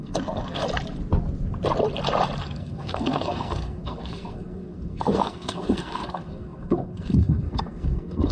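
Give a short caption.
A hooked bass thrashing and splashing at the surface beside the boat in several bursts of splashing, with a few sharp knocks in between and a low steady hum underneath.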